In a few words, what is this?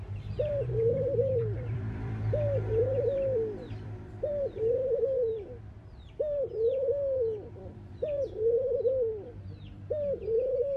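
dove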